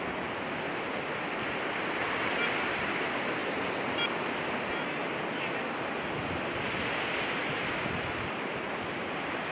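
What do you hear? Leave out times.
Surf washing on the shore.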